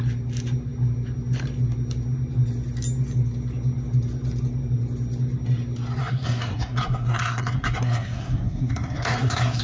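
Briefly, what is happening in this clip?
Thin rusted craft wire being pulled off its coil and wrapped around a fabric-covered candy cane.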